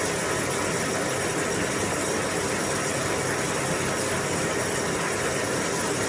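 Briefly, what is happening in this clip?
Blanchard No. 11 rotary surface grinder running, its drives working under power feed: a steady mechanical whir and hum.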